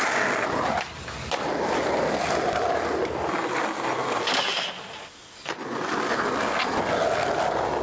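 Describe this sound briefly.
Skateboard wheels rolling on asphalt: a steady rolling rumble with a few sharp clacks along the way.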